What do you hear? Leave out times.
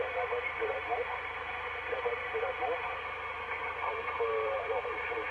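A CB transceiver's speaker carrying a distant station's voice on upper sideband, narrow and thin, with steady band hiss underneath throughout.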